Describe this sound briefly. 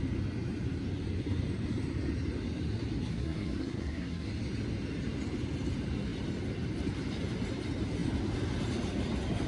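Freight train passing at speed.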